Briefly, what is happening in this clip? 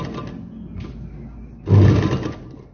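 Domestic sewing machine stitching a seam through the fabric in two short runs.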